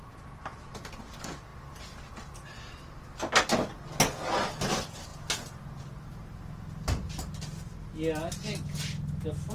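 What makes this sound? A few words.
dryer parts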